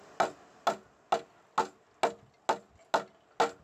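A chisel being struck in a steady rhythm to cut a joint into a seasoned wooden beam: evenly paced sharp knocks, about two a second, each with a short ring.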